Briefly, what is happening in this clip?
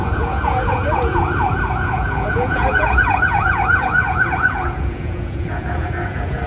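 Emergency-vehicle siren in a fast yelp.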